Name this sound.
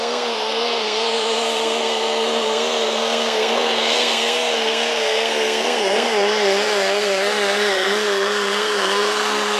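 diesel truck engine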